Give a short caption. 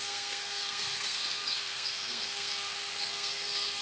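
Steady mechanical hum holding one pitch, over an even hiss of outdoor noise with faint high chirps scattered through it.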